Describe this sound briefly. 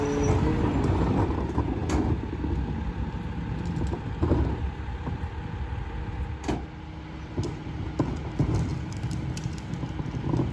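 Freightliner Econic McNeilus rear-loader garbage truck at work.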